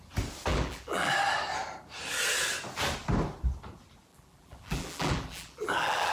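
Dull thuds of a person's hands, body and feet landing on a rubber gym floor and mat as he drops his chest to the floor and stands back up, with several heavy breaths out between the thuds.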